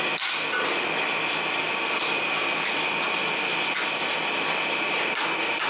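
Metal scrapers striking and scraping the steel cold plate of a rolled-ice-cream pan as the ice cream is chopped and spread: several sharp clacks at irregular intervals over a steady high whine.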